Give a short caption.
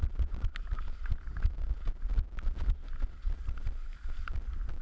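Mountain bike descending a rocky, gravelly trail at speed: wind buffeting the microphone, with frequent rattles, knocks and clicks from the bike as its tyres and frame take the rocks.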